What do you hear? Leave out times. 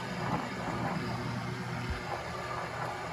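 Countertop blender with a glass jar running steadily, its motor whirring as it churns a watery mixture of chili powder, onion, garlic and chipotle peppers into enchilada sauce.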